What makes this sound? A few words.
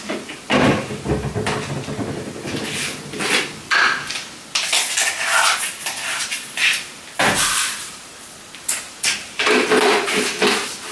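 detergent drawer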